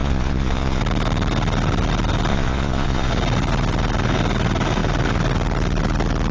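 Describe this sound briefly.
Steady, loud cabin noise of a Eurocopter EC130 ECO Star helicopter in cruising flight: turbine engine and rotor running with a constant low drone, heard from inside the passenger cabin.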